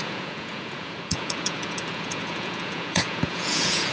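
Computer keyboard keys clicking as code is typed and deleted: a quick run of light key clicks about a second in, then one sharper, louder click past the three-second mark, with a soft hiss near the end.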